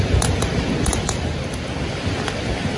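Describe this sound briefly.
Wood fire crackling in a fire pit: irregular sharp pops scattered over a faint steady hiss.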